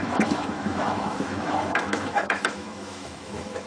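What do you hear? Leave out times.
Hotpoint Ultima WT960 washing machine's motor and drum running with the door open, turning a load of wet towels: a steady machine hum with frequent clicks and knocks from the tumbling load.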